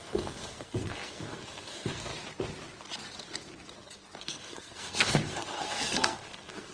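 Footsteps at about two a second as a person walks up to a table, then rustling and handling noises as things are set down on it, loudest around five to six seconds in.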